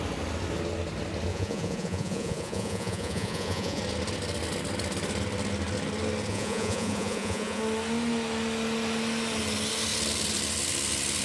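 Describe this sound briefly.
Turbocharged diesel engine of a super/pro stock pulling tractor running hard under load while pulling the sled, its note rising and falling.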